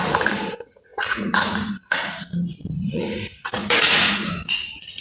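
Metal clinks and clatter as aluminium V-brake lever parts and a metal tool are handled and set down on a wooden table, in several short bursts. The loudest, sharpest clatter comes about four seconds in.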